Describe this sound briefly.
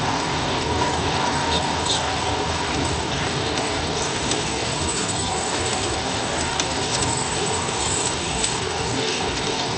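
G-scale freight cars rolling past on garden railway track: a steady rolling rush.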